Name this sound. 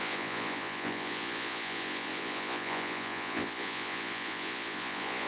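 carpet extractor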